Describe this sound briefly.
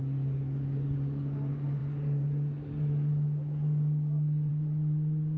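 Low, steady engine drone that rises slowly in pitch, from an Air China Cargo Boeing 777F being moved by its tow tug.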